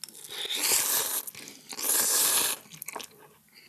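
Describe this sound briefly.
Close-miked eating of instant cup ramen: slurping noodles and wet broth sounds, with chewing in between.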